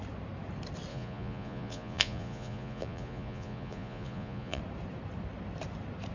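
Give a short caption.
A thin boning knife cutting meat from a hare saddle on a plastic cutting board: quiet slicing with a few sharp clicks and knocks of the blade against board and bone.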